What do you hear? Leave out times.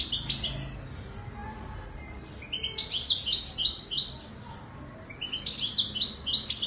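Moroccan 'widani' European goldfinch singing.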